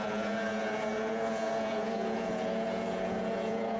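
15 hp outboard motor of a small racing boat running at speed, holding a steady high engine note.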